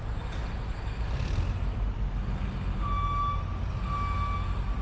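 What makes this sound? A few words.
reversing alarm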